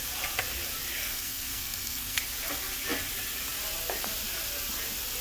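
Chicken breasts and sliced red onions sizzling on an electric griddle: a steady hiss broken by a few sharp pops.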